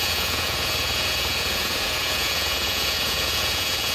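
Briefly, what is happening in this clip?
Rescue helicopter's turbine engines starting up on the ground.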